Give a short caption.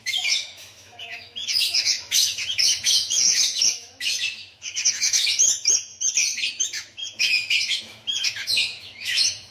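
Fledgling sooty-headed bulbul (kutilang), about 35 days old, giving fast, high chirping begging calls in a near-continuous stream, with a few short pauses.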